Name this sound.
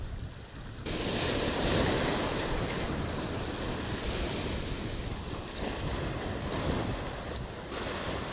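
ocean waves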